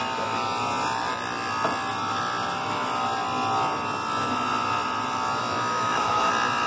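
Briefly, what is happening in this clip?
Electric hair clippers buzzing steadily as they shave hair close to the scalp, growing louder and softer as the blades move over the head.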